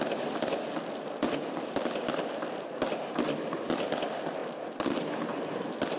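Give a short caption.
Aerial fireworks going off in quick succession.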